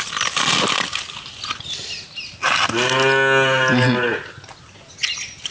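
A cow moos once, one steady call of about a second and a half starting about two and a half seconds in. Before it comes a crisp tearing rustle as layers of coconut heart of palm are peeled apart by hand.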